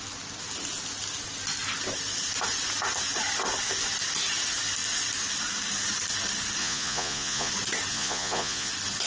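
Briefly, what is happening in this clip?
Pork ribs sizzling on a hot electric grill plate as teriyaki sauce is brushed onto them: a steady hiss with frequent small crackles and pops.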